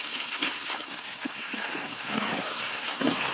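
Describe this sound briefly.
Garden hose spray hitting the top of a push lawn mower, water splashing and drumming on the engine shroud and deck as it is rinsed off.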